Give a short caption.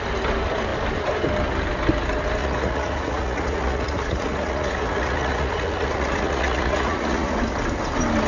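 Belarus 825M tractor's diesel engine running steadily as it pulls a loaded cassava trailer, with a few sharp knocks now and then.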